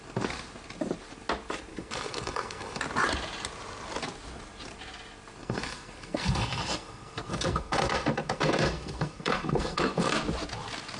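Hands fitting parts of a Blum Servo-Drive drawer system: scattered small clicks and scraping, then a quick run of sharp clicks in the second half as a cover plate is pressed down onto the drawer bottom.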